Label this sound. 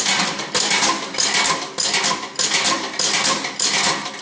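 test press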